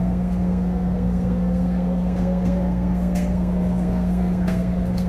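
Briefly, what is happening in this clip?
Running sound of a Taiwan Railways EMU500 electric multiple unit heard from inside the car: a steady low hum and rumble.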